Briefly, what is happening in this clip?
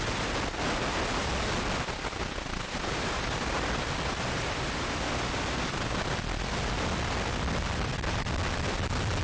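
Loud, steady hiss of static from the FPV headset's analog video receiver audio channel, broken by a few brief dropouts.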